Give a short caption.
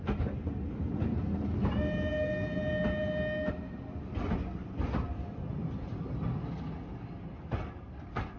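Passenger coaches rolling past on jointed track.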